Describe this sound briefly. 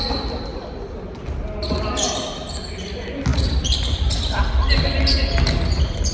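Basketball bouncing on a wooden gym floor during live play, sharp repeated thuds, with players' voices and calls, all echoing in a large hall.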